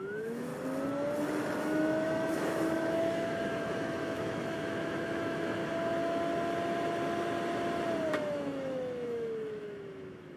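Electric radiator-type cooling fan in a mini excavator's engine compartment switched on. It spins up with a rising whine and runs steadily with a rush of air. About seven and a half seconds in it is switched off and winds down with a falling whine. It is still spinning the wrong way, drawing air in instead of pushing it out, because its wire polarity has not yet been reversed.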